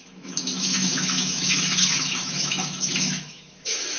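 Tap water running into a steel bowl as it fills. The water starts about half a second in, stops at about three and a half seconds, and starts running again just at the end.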